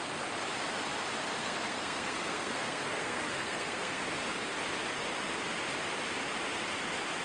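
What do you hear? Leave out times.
Glacial meltwater stream rushing through whitewater rapids over rocks, a loud, steady, unbroken rush of water.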